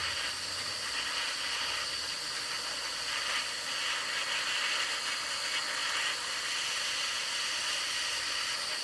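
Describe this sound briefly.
Small handheld gas torch hissing steadily as its blue flame heats a thin wire to anneal it.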